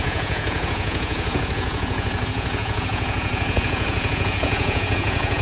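An engine idling steadily with a rapid, even low beat, typical of the engine that drives a rural sawmill's saw before a cut.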